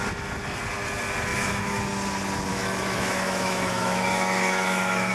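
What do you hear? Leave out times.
40 hp Johnson two-stroke outboard motor running at speed.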